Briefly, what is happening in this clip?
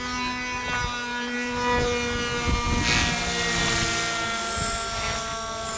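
Radio-controlled T-Rex helicopter in fast flight, its rotor and motor giving a steady whine that drifts slightly up and down in pitch as it passes.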